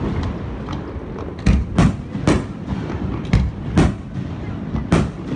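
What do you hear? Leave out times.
Fireworks going off.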